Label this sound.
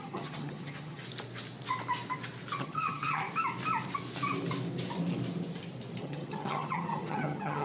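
puppy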